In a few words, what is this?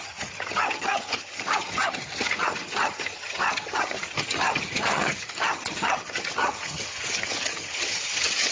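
footsteps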